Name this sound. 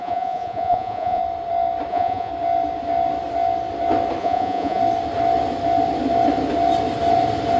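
crossing bell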